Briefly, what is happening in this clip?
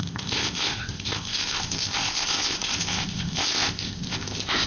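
Tangled necklaces being handled and pulled apart: irregular rustling and crinkling with scattered small clicks.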